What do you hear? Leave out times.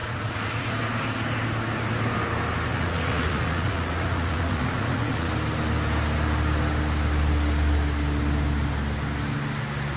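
Crickets and other insects trilling steadily, one call pulsing rapidly.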